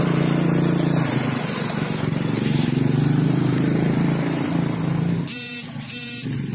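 A motor vehicle engine running with a steady low hum, then a horn beeps twice in quick succession about five and a half seconds in, the loudest sound here.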